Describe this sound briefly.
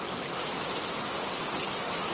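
Steady rain falling, with a fine patter of individual drops.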